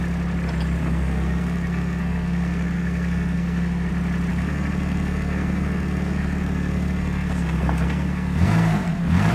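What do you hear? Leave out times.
Kubota RTV utility vehicle engine idling steadily.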